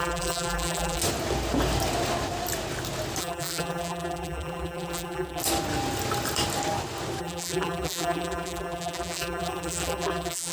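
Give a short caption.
Eating by hand: wet chewing and lip smacks with irregular sharp clicks, and fingers squishing rice and curry against a steel plate.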